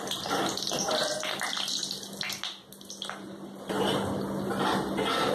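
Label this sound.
frying oil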